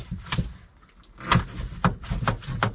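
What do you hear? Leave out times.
Irregular clicks, knocks and clanks of hand tools working on a copper water pipe and its fittings, with handling noise in between.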